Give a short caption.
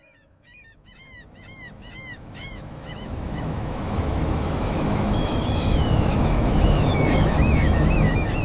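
Herring gulls calling: many short, arching cries, overlapping, over a low rumbling noise.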